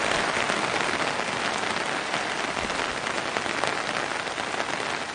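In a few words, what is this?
rain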